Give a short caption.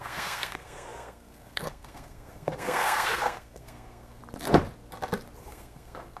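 Large chef's knife sawing through a baked pizza's thick crust on a paper liner and cardboard.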